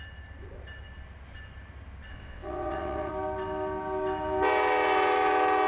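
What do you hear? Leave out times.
Amtrak GE diesel locomotive's air horn: a short toot.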